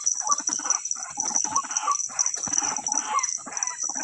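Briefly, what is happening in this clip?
White-breasted waterhens calling. First several birds' calls overlap in a dense chorus.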